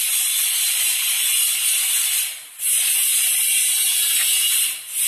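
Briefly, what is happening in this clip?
Noodles and vegetables sizzling in a hot wok as they are stir-fried with a spatula.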